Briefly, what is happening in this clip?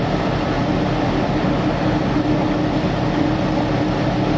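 Engine running steadily at a constant speed on the fire ground, an even, unbroken drone with a steady hum that does not change in pitch.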